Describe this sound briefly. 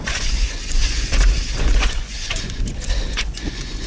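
YT Capra enduro mountain bike riding fast downhill over a rough, rocky dirt trail: tyres crunching over loose stones, the bike rattling and knocking over bumps, and wind buffeting the camera microphone.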